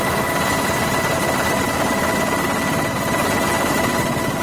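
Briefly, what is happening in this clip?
Helicopter engine and rotor noise, steady and unbroken, with a steady high whine over it.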